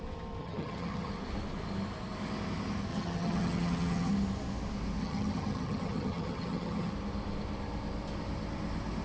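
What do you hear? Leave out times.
Solaris Urbino III 12 city bus heard from inside the passenger cabin while driving, its engine and transmission running continuously.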